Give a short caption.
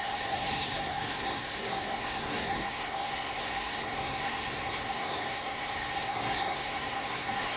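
Starq W3 1800W electric pressure washer running steadily, its motor giving a high, even whine over the hiss of the water jet spraying the ground.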